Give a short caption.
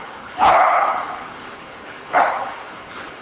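Dogs barking in a hard-walled playroom.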